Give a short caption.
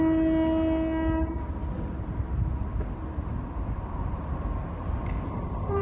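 Indian Railways WAP-4 electric locomotive sounding its horn.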